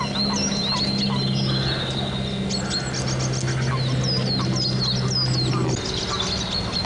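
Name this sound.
songbird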